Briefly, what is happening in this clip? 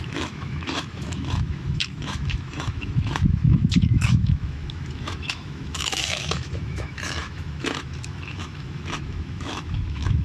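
Close-miked chewing and crunching of raw bitter melon (ampalaya): many small crackly clicks over a low rumble.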